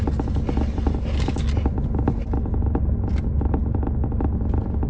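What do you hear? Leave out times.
Close-up mouth sounds of chewing a toasted sub sandwich: irregular moist clicks and soft crunches, over a steady low hum.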